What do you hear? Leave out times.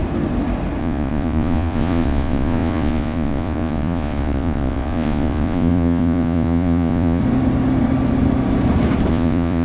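Dennis Dart bus's diesel engine and Allison automatic gearbox heard from inside the saloon, working hard with a steady high drone.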